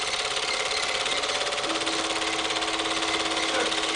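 Super 8 film projector running, its mechanism giving a fast, even clatter. A steady tone joins about two seconds in.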